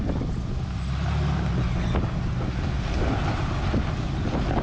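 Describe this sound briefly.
Vehicle driving, with a steady low engine and road rumble, wind buffeting the microphone, and scattered small knocks and rattles.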